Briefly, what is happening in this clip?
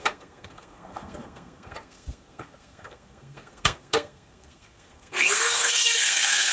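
A flat-bladed tool clicks and scrapes at the rusty steel tabs of a 1962 Tonka truck body, a few scattered times.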